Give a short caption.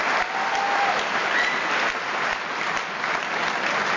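Large audience clapping steadily.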